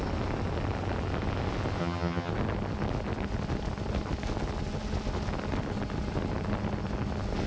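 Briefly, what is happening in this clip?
Quadcopter drone's motors and propellers running, heard on its onboard camera, with wind buffeting the microphone. The steady motor hum shifts in pitch now and then as the drone manoeuvres.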